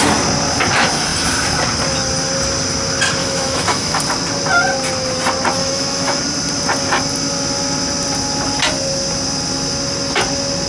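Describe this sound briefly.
JCB 3DX backhoe loader's diesel engine running under load as its front bucket scrapes into loose soil and lifts it.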